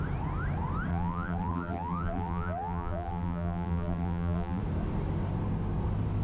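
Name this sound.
siren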